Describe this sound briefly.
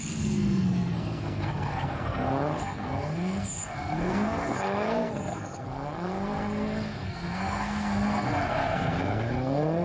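Drift car's engine revving up and dropping back again and again as it slides sideways, with its rear tyres screeching and skidding on the tarmac.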